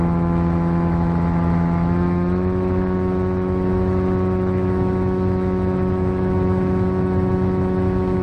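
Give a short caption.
An RC flying wing's motor and propeller running, heard from a camera mounted on the plane, with wind rushing past.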